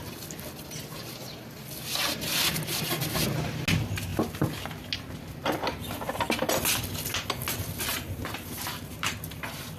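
Wet mud-and-straw mix being packed by hand around a plastic bucket inside a metal bucket: faint soft slaps and scraping, with irregular small knocks and clicks against the buckets.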